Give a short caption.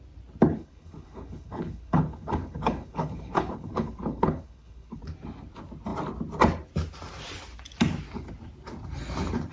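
Screwdriver turning out the mounting screws of a wall light switch: scattered small metal clicks, scrapes and rubbing against the switch and box.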